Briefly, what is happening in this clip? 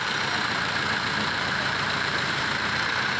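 Diesel engine of an Escorts mobile crane running steadily while the crane lifts a steel storage tank.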